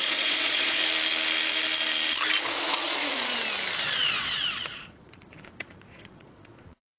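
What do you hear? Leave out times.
Electric drill running at full speed, its bit boring into a small plastic pocket pencil sharpener.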